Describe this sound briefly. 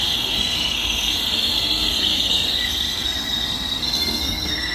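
Suin-Bundang Line electric train pulling out of the station past platform screen doors.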